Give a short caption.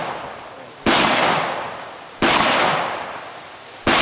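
AR-15 rifle fired in slow aimed shots.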